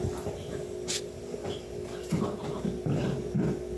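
Airedale terrier puppies playing together, giving a few short, low vocal sounds in the second half, the loudest near the end. A sharp click sounds about a second in.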